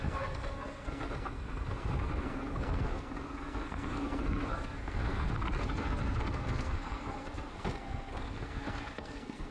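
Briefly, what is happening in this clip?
Mountain bike descending a dirt singletrack: tyres rolling over dirt and rocks with the bike rattling, and wind rumbling on the microphone.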